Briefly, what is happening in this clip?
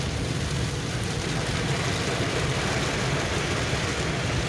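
Heavy rain falling on a car's windshield and body, heard from inside the car, over a steady hiss of road and engine noise.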